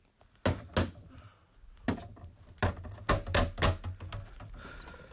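A run of loud, irregular thuds and bangs, seven hits over about three seconds, meant as noise from upstairs neighbours coming through the ceiling.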